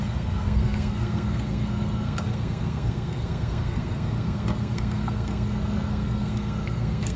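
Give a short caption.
Scattered light clicks and taps of the plastic parts of a toy radio-controlled tank being handled during disassembly, over a steady low background hum.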